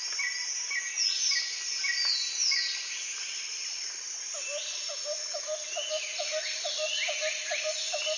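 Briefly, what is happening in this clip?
Outdoor ambience of several birds calling: repeated rapid chirp series and sweeping whistled calls, with a pulsed call in two runs.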